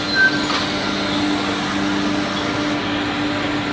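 PESA ATR 220 Swing diesel railcar standing at the platform, its engine idling with a steady hum over a hiss. A short high tone sounds about half a second in.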